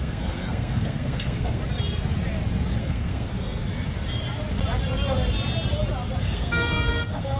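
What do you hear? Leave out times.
Crowd chatter over a steady low rumble of slow traffic, with vehicle horns honking.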